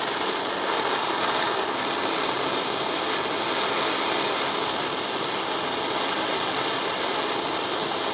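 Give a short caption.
Hose-fed gas torch burning with a steady hiss as it heats a copper pipe fitting for soldering.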